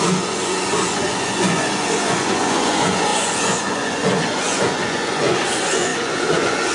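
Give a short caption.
A steam train moving off slowly behind a GWR Collett goods 0-6-0 tender locomotive.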